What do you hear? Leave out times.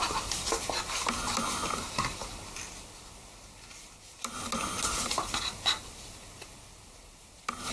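Paper leaflet and small cardboard boxes being handled on a desk: faint rustling, sliding and light taps in several short bouts.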